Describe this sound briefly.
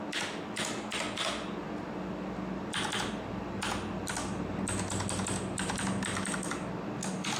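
Keys being pressed on a Redragon K586 Brahma mechanical keyboard with Outemu Blue clicky switches: irregular sharp clicks.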